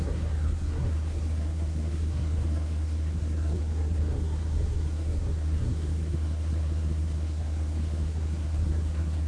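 Steady low hum or rumble that does not change.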